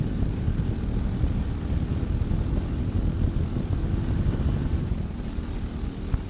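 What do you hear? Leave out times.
Briggs & Stratton four-stroke single-cylinder kart engine running at race speed, around 4,600 to 5,000 rpm, with wind noise over the onboard microphone.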